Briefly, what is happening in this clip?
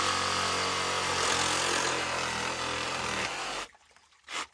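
Cordless reciprocating saw cutting through a broken PVC water line.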